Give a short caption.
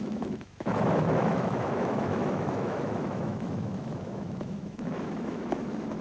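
A steady rushing noise on a film soundtrack with a few scattered sharp cracks.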